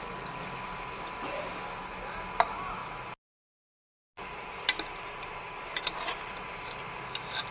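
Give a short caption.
Chicken curry cooking in a pressure-cooker pot on an induction cooktop: a steady hiss from the pot under a thin, steady high whine from the cooktop, with a few sharp clinks of a steel ladle against the pot.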